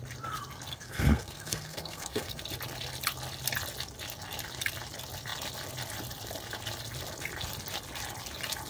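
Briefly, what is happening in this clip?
Meatballs in thick tomato sauce simmering in a pan.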